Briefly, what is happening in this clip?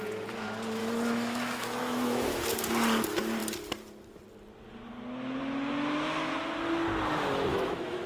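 Lotus Exige Sport 350's supercharged V6 revving hard as the car drives past at speed.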